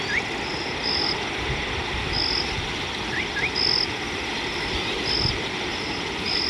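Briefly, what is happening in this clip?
Chorus of calling insects in the bush.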